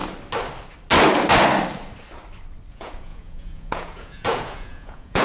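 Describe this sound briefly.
AR-15-style rifles firing at a shooting bench.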